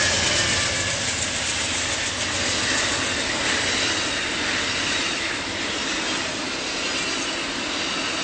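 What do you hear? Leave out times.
Amtrak passenger train's locomotive horn sounding the grade-crossing pattern (long, long, short, long).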